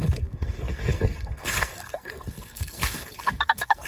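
Oars of an inflatable rowing dinghy dipping and splashing in river water, with wind rumbling on the microphone. A quick run of short, high squeaks comes near the end.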